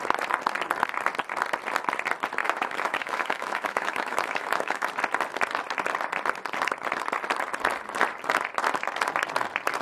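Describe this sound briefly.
Audience applause, many people clapping steadily and without a break throughout.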